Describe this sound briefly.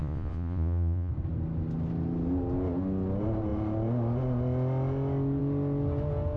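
Porsche 911 Turbo S twin-turbo flat-six heard from inside the cabin, pulling hard up a hill climb. Its note climbs steadily and falls back sharply several times as the car accelerates and changes speed.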